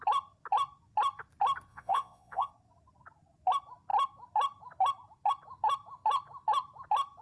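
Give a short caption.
White-breasted waterhen calls played back through a radio speaker as a lure.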